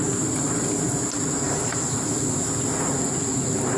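Insects buzzing steadily in the surrounding brush, one unbroken high-pitched tone over a low background rumble, with a couple of faint clicks about a second and two seconds in.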